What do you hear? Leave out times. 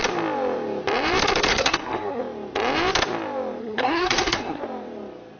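Turbocharged de-stroked VR6 (R30T) in an Audi TT being revved at a standstill: about six sharp blips, each rising and falling in pitch.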